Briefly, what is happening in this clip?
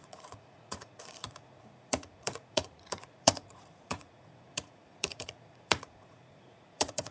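Typing on a slim, low-profile computer keyboard: quick, irregular runs of soft key clicks, broken by short pauses.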